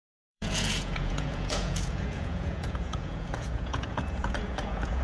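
Irregular light taps and clicks over a steady low hum, starting abruptly out of silence about half a second in.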